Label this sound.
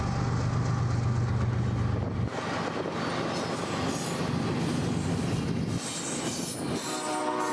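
freight train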